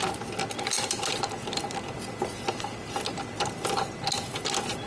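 Harbor Freight socket ratchet clicking in short, irregular runs as a bolt is turned, a few louder clicks about a second in and again past four seconds. The ratchet is stiff and does not ratchet easily.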